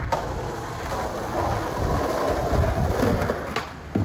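Skateboard wheels rolling over rough asphalt, with a sharp click just after the start. Near the end comes the loud crack of the tail popping an ollie.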